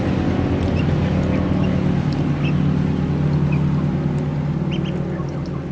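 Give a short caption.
Ducklings peeping in short high chirps, with other fowl calling.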